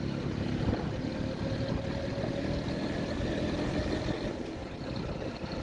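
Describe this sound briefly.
Motorcycle engine running steadily while riding, over road and wind noise.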